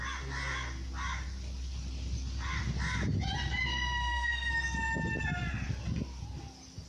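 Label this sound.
rooster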